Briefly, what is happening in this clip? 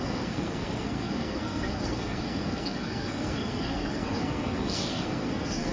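Steady low ambient rumble of a quiet room at night.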